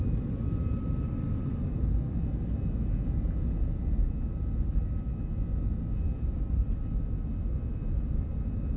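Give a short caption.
Jet airliner's turbofan engines heard from inside the passenger cabin while the plane rolls on the ground.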